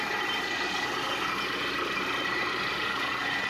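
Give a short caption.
Truck-mounted borewell drilling rig running: a loud, steady engine and air-compressor noise with a steady high tone. Compressed air is blowing water and rock cuttings up out of the bore.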